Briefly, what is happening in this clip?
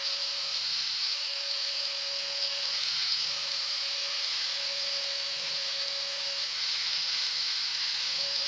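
4-inch angle grinder fitted with a flap sanding disc, running at a steady high whine with a hiss while it sands a plywood corner round.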